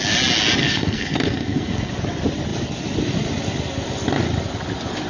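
Dirt bike engines running and revving as riders struggle up a steep climb, with two sharp knocks about three seconds apart.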